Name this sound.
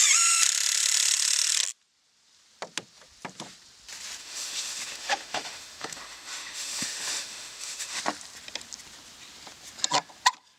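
cordless drill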